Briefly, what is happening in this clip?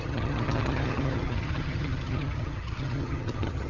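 Wind buffeting the action camera's microphone over the rumble and rattle of a GT Fury downhill mountain bike's knobby tyres rolling fast on hardpacked dirt. The noise breaks off briefly a few times.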